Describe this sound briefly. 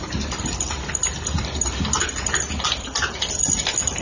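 Puppy gnawing a raw chicken drumstick, bone and all.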